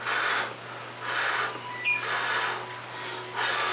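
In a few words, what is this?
blowing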